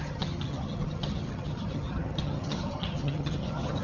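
Chalk on a blackboard while writing: a string of light, irregular taps and short scratches over a steady background hiss.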